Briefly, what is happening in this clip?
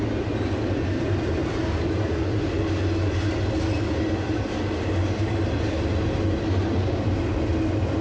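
Norfolk Southern double-stack intermodal train's well cars rolling by on a bridge overhead: a steady, loud rumble of wheels on rail.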